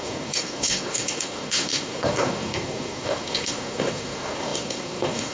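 Hairdressing scissors snipping through a lifted section of hair: a quick run of sharp snips starting about half a second in, followed by a looser series of softer cuts.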